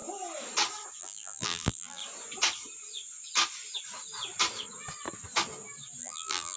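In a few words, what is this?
mortar and pestle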